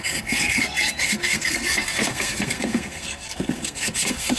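Steel bars scraping and clinking against the rail and freshly poured thermite weld as the mould packing is knocked away. The sound is an irregular run of short scrapes and taps.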